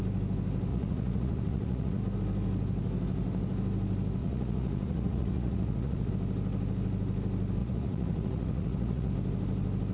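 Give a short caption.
Small helicopter's engine and rotor running steadily while it sits on the ground, heard from inside the cockpit as a loud, even drone with a strong low hum.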